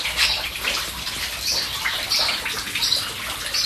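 Garden water feature trickling and splashing, with small irregular splashes a few times a second.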